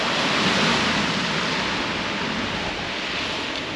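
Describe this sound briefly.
Waves breaking on a shingle beach with wind buffeting the microphone, the surf surging and easing.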